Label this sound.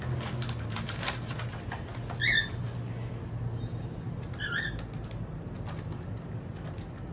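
cockatiel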